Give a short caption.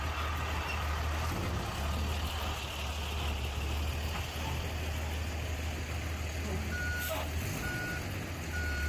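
Dump truck's diesel engine running with a deep, steady rumble as the truck manoeuvres the loaded trailer.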